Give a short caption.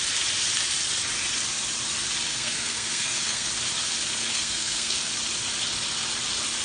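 Pork chops sizzling in oil in a frying pan, a steady hiss.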